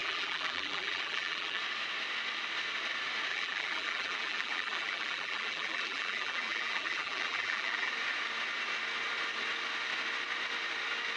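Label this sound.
blender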